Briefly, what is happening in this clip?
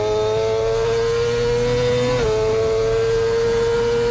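The 999 cc inline-four of a tuned BMW S1000RR (full bolt-on, ECU flash) at full throttle, heard from the rider's seat.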